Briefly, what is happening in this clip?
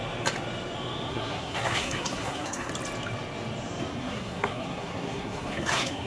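A candle being dipped into a vat of liquid and lifted out, with liquid dripping and splashing back into the vat.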